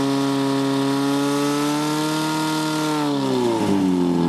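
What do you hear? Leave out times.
Portable fire pump engine running steadily.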